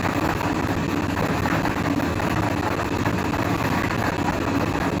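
Lottery ball draw machine running: a steady mechanical whir with dense clattering of plastic balls tumbling inside the clear acrylic drum.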